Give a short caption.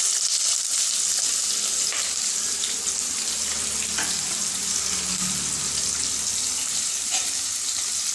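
Sliced onions and green chillies sizzling in hot mustard oil. The steady frying hiss starts suddenly as they go into the pan and is overlaid by the light scrape and tap of stirring.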